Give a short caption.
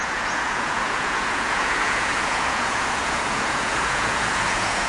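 Small brook flowing steadily over rocks, a continuous even rush of water.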